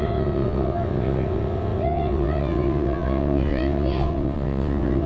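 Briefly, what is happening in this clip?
Sherp all-terrain vehicle's engine running under way, heard inside the cabin.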